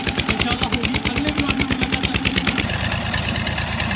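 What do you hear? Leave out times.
Engine chugging with rapid, even putts.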